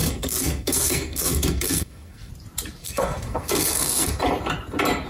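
Socket ratchet on an extension clicking in quick repeated strokes while loosening the dash mounting bolts, with a pause of about a second halfway through.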